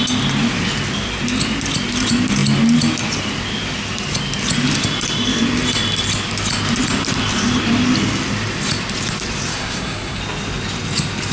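Barber's steel scissors snipping through beard hair close to the microphone: a run of quick, irregular snips that thins out near the end.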